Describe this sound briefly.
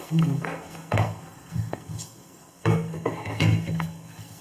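Handling noise on a workbench: a few sharp knocks and rustles as multimeter test probes are lifted off a circuit board and set down on the meter.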